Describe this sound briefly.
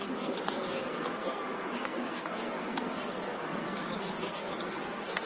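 Steady outdoor background noise with faint, scattered bird chirps and occasional short sharp clicks.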